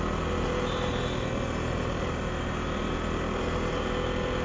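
Yamaha R15 V4's 155 cc single-cylinder engine running at a steady speed while the bike rides along, with wind noise.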